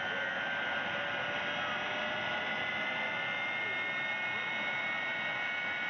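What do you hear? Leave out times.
Jet dragsters' Westinghouse J34 turbojet engines running steadily before launch.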